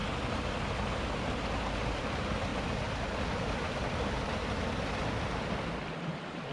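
Small waterfall cascades over rock ledges, water rushing steadily into pools, easing slightly near the end.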